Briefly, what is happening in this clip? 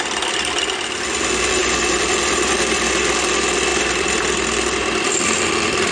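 Electric hand mixer running, its twin beaters whipping egg whites in a glass bowl toward stiff peaks for a meringue.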